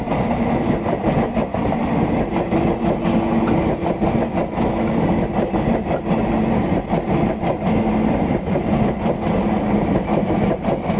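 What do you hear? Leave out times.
Passenger coaches of an Indian Railways express rushing past at speed, wheels clattering steadily over the rail joints.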